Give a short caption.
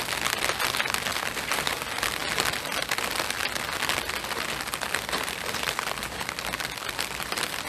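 Steady spring rain falling: an even hiss made up of many small, closely spaced drop hits.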